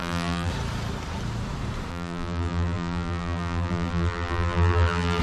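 Road traffic passing on a street, with a vehicle engine growing louder over the second half.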